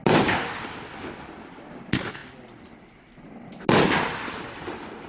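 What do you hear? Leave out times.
500g firework cake firing its shots in a slow sequence.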